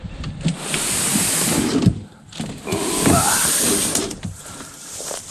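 Canoe hull scraping over the shore as it is shoved off into the water: two long scrapes of about two seconds each, with a sharp knock at the end of the second.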